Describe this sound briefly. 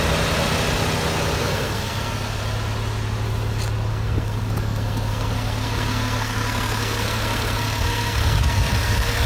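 Honda Acty kei truck's small three-cylinder engine idling steadily with a low, even hum.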